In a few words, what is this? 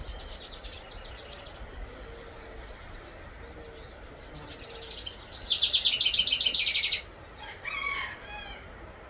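birds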